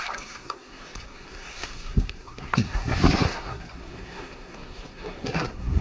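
Shallow river water sloshing and splashing as a landing net and hands move in it to release a fish, with a louder splash about two and a half seconds in. Wind rumbles on the microphone underneath.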